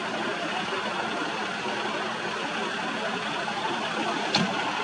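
Medical helicopter in flight, its turbine engines and rotors making a steady noise. One short sharp click about four and a half seconds in.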